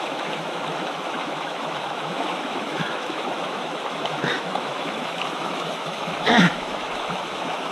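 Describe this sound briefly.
Shallow stream running over rocks, a steady rush of water.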